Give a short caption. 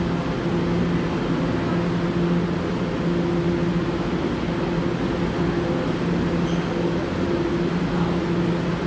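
Steady rumble and low electrical hum of an underground subway station, with two low tones holding steady and swelling slightly now and then.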